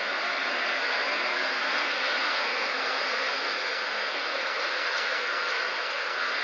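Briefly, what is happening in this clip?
Boeing 777-300ER's twin GE90-115B turbofan engines at takeoff thrust as the jet accelerates down the runway: a loud, steady rushing jet noise with no distinct pitch.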